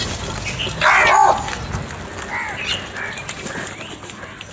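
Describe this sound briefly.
House crows cawing.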